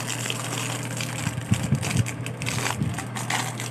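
Clear plastic packaging crinkling and rustling in the hands as a small plastic box is unwrapped, with a few sharper crackles about two seconds in, over a steady low hum.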